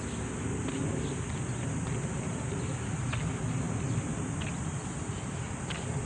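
Insects droning steadily in high-pitched trees, over a low rumble, with a few faint short chirps or ticks scattered through.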